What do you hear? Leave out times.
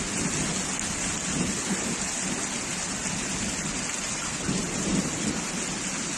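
Heavy rain pouring steadily onto pavement and soaked ground.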